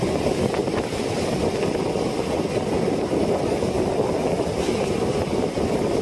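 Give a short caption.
Boat engine running steadily at sea.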